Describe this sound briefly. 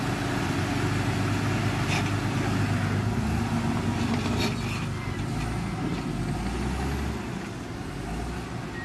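Wheel loader's diesel engine working under load, its pitch rising and falling as it pushes soil and lifts a full bucket, with a few sharp clanks.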